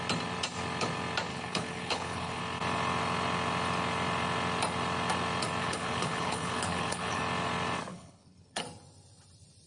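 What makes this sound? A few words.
hammer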